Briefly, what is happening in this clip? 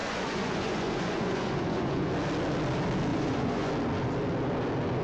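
Loud, steady jet engine noise from a fighter jet flying an aerobatic manoeuvre.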